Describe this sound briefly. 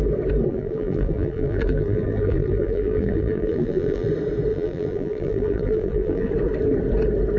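Underwater sound of a diver breathing through a scuba regulator.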